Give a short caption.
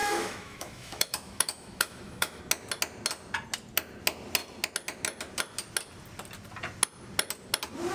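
Hammer striking a steel chisel against ceramic wall tiles and the concrete behind them.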